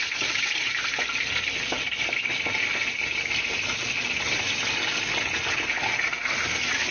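Bay leaves and cinnamon sticks sizzling in hot oil in a pot, a steady hiss with scattered light ticks from a wooden spatula stirring them.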